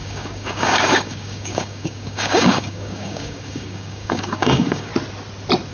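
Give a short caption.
Small plastic slime tubs and the slime in them being handled: faint scattered clicks and taps.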